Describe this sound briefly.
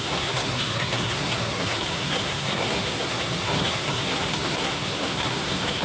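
Heavy rain falling steadily, with many small drop ticks on corrugated metal roofing.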